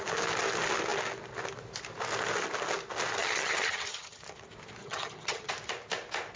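Shop vacuum sucking up crushed stone from a bucket, the stones rushing and rattling through the hose in uneven surges. About three and a half seconds in it quiets to a quick run of sharp clicks as stones knock in the hose. The stones are big enough to get caught in the hose and inlet openings.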